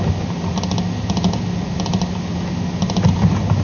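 Short groups of sharp clicks from a computer's mouse and keys, coming in quick clusters several times with pauses between them, over a faint steady low hum.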